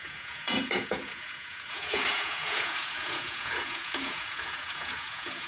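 Three sharp knocks about half a second in, then a patishapta pitha (thin flour-and-rice-flour crepe) sizzling steadily in an oiled frying pan, the sizzle starting about two seconds in.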